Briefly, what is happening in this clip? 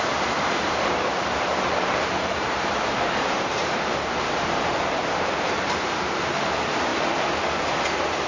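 Running machinery aboard a product tanker, heard in the steering gear room: a steady, loud roar with a faint high whine above it.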